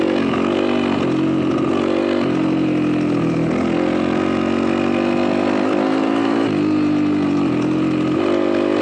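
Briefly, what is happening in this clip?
YCF Bigy 190 pit bike's single-cylinder four-stroke engine running under way on a ride, its revs rising and falling over and over as the throttle is worked.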